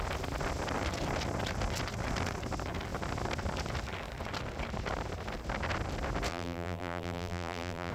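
Gusty storm wind buffeting the camera's microphone, a loud, steady rush of noise that eases briefly near the end.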